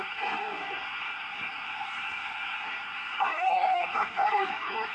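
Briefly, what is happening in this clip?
K-PO DX 5000 CB radio on FM receiving a weak transmission: faint, broken speech buried in hiss, over a steady low hum.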